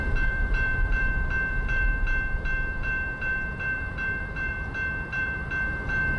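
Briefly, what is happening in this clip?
A freight locomotive's air horn holds one long, unbroken chord over the loud rumble of a passing train.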